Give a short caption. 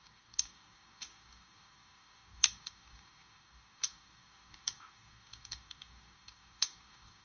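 Steel lock pick clicking against the pin stacks of a Master Lock No. 15 pin-tumbler padlock held under heavy tension while it is single-pin picked.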